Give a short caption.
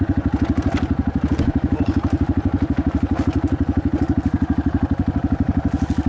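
Dirt bike engine running steadily as it rides a rough track, with scattered crunches and clicks from stones and gravel under the tyres.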